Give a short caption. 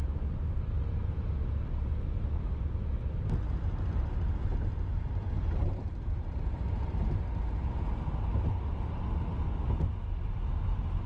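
Steady low rumble of a car's engine and tyres heard from inside the cabin while it drives at speed.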